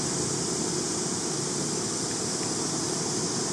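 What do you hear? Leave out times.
Steady, even hiss of outdoor background noise with no distinct sounds standing out.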